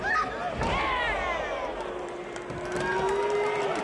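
A heavy thud of a wrestler hitting the ring canvas about a second in, followed by arena crowd voices shouting, with one long held yell near the end.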